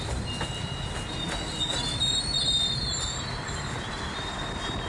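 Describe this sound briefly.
A Bombardier Talent diesel railcar arriving.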